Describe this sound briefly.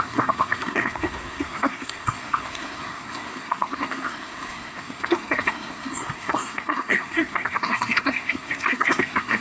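A flock of mallard ducks feeding on corn, quacking and chattering, with a steady patter of quick clicks from their bills pecking at the kernels on the wet ground.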